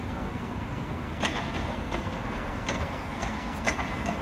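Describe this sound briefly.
Excavators working a demolition site: a steady low engine rumble.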